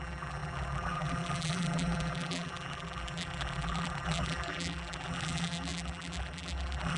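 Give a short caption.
Diesel engine of an ACE mobile crane running, its speed rising and falling again and again as the hydraulics lift and swing a heavy log onto a lorry.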